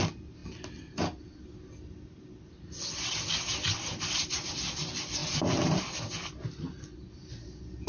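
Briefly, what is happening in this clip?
Planer blade held in a wooden holder rubbed back and forth on coarse abrasive paper, about 80 grit, laid flat.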